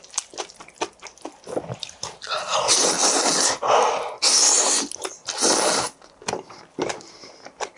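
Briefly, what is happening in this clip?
Close-miked eating of noodles and green onion kimchi.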